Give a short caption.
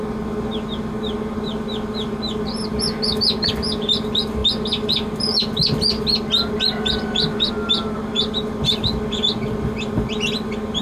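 Newly hatched chicks peeping inside an incubator.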